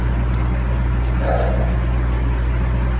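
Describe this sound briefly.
Formosan mountain dog giving about five short, soft whines over a steady low hum.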